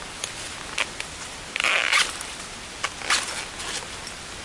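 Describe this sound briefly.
A cloth bag being handled: light rustling and scattered clicks, with one short rasping burst.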